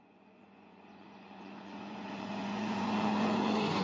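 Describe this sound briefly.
1967 Ford F-250 ramp truck heard from inside the cab.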